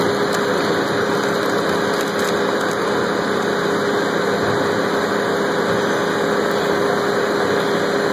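Steady mechanical hum with a constant droning tone over an even hiss.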